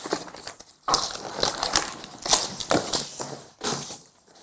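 Cardboard trading-card boxes and the packs inside being handled, with short irregular rustles and scrapes of card and paper.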